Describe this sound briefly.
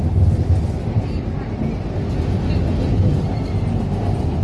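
A Kuala Lumpur MRT train running at speed on an elevated viaduct, heard from inside the cabin: a steady low rumble of wheels on rail and running gear.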